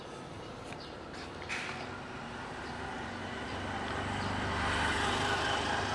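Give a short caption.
A motor vehicle on the street approaching and passing close by.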